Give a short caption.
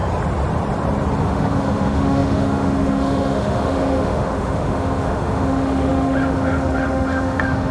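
A steady low hum, with birds calling over it.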